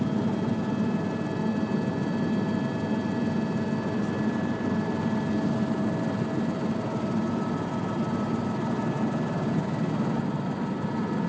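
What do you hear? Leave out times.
Helicopter cabin noise in flight, heard from inside: a loud, steady drone of rotor and engine with several faint, steady high whining tones over it.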